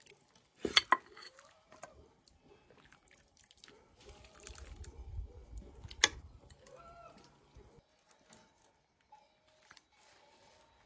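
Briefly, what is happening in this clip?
Metal ladle and cooking pots clinking and knocking, with broth pouring and dripping.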